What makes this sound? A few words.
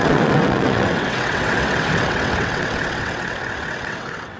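ambient noise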